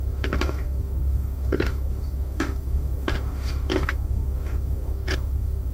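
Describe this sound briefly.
Close-up chewing of a dry chunk of Chinese loess clay.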